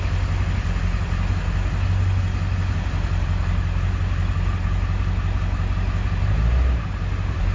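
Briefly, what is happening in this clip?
Ford F350 Super Duty pickup's engine running steadily at low revs as the truck manoeuvres slowly, a deep continuous rumble.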